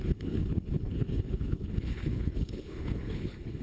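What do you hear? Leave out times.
Wind buffeting the microphone as a snowboard slides fast through powder snow.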